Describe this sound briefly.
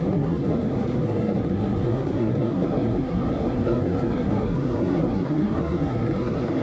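Boeing 737-800 cabin noise in flight: a steady, even drone of the jet engines and rushing airflow, with a faint hum.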